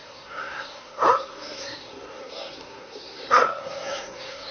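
A dog barking in single barks, twice, a couple of seconds apart.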